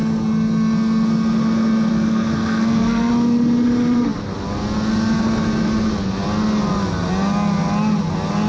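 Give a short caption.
Arctic Cat snowmobile engine running hard through deep powder, its pitch rising and falling repeatedly as the throttle is worked.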